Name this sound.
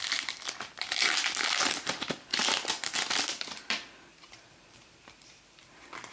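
foil wrapper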